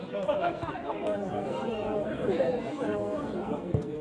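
Several people's voices talking and calling out at once, overlapping into indistinct chatter. A single short thump sounds near the end.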